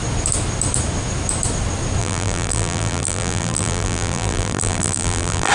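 Computer mouse clicking: about a dozen light, sharp clicks at irregular intervals, several in quick pairs like double-clicks, over a faint low hum. A short, louder noise comes near the end.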